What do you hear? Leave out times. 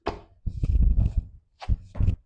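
A series of irregular thuds and slaps from burpees: hands and sneakered feet landing on a hard concrete floor as the body drops to a plank, kicks back and jumps up, with clothing rustling against a clipped-on microphone.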